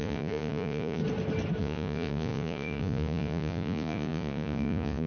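Wheelchair wheels rolling over a wooden plank deck, a continuous clattering rattle of many small knocks as they cross the boards.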